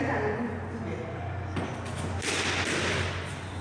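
A few thumps of a squash ball being hit with a racket and striking the court's walls and wooden floor, the loudest burst about two and a half seconds in.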